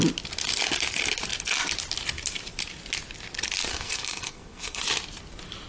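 Foil wrapper of a 1992 Upper Deck baseball card pack crinkling in several short bursts as it is torn open and handled.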